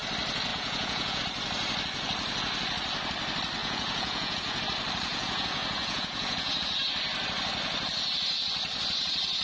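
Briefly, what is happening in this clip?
Homemade circular sawmill: a stationary diesel engine runs steadily and drives a large belt-driven circular blade through a sengon (albizia) log.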